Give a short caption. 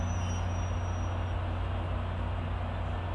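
Metrolink diesel-electric passenger locomotive idling: a steady deep hum.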